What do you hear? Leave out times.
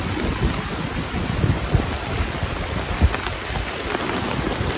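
Heavy rain falling on wet pavement.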